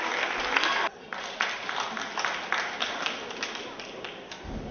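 Audience applause that cuts off abruptly about a second in, followed by scattered single claps and taps over faint crowd voices, with a low thud near the end.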